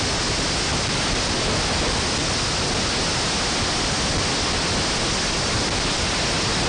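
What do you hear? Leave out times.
Loud, steady rushing noise of wind and road on the microphone of a motorcycle running at highway speed. It is even and unbroken, with no clear engine note standing out.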